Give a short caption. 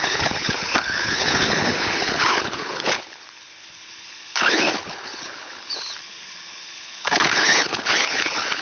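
HSP radio-controlled truck's motor and drivetrain whining in three bursts of throttle, the pitch rising and falling with speed, with knocks and rattles from the chassis. It is heard up close from a camera mounted on the truck.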